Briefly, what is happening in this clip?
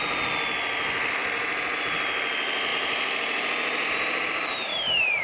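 Radio-controlled model heavy truck running: a steady diesel-engine sound from its sound module, with the thin high whine of its electric drive motor.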